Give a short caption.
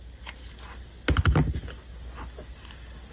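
Small handling noises from hands working a paper tag and a silk ribbon bow.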